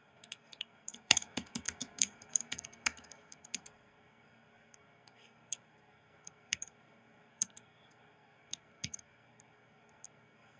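Computer keyboard typing: a quick run of keystrokes lasting about three seconds, followed later by a few single, separate clicks.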